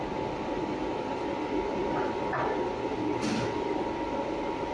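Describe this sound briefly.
Steady machine hum of a jewelry laser welding machine running, with a held tone over fan-like noise.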